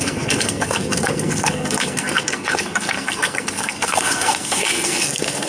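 A dog feeding at a metal bowl: quick, irregular clicks and clinks of its mouth against the bowl, thinning out near the end as it lifts its head.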